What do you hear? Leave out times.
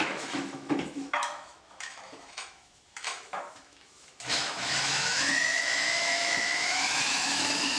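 A few knocks and clatter.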